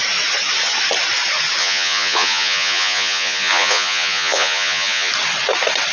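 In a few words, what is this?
clicks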